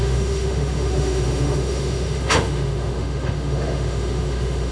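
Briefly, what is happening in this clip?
Radio-controlled Cat tracked excavator model running.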